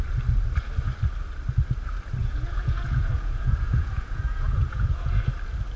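Water sloshing and paddle splashes around an inflatable sea canoe, over a low, uneven rumble.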